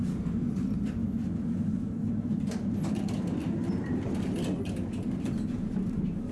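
Tatra T3 tram running on the rails: a steady low rumble from the wheels and running gear, with scattered short clicks and faint squeaks, most of them in the middle.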